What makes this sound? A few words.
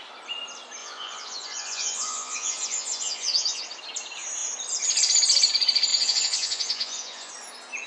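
bird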